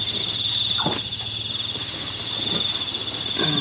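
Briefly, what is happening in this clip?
Crickets and other insects trilling steadily in a high-pitched chorus with a faint pulsing.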